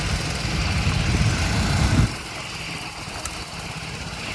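BMW off-road motorcycle's engine running on a rocky descent: a low rumble that drops off abruptly about two seconds in and carries on much quieter.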